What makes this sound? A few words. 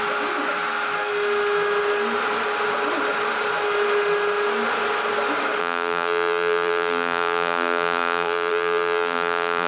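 CNC router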